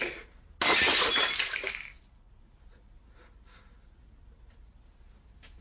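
A glass milk bottle dropped onto a hard kitchen floor and shattering: a brief softer sound, then, about a second in, a loud crash with glass pieces ringing and clinking for about a second.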